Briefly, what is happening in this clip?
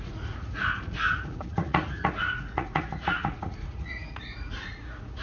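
A two-and-a-half-month-old puppy making short, high-pitched whines and squeaks over and over while playing.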